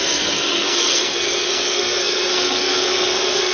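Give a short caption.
Portable table saw running at full speed, with a steady high motor whine, while PVC boards are cut.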